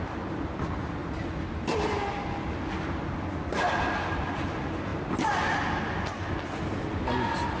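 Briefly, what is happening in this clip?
Tennis balls being struck by racquets in a rally.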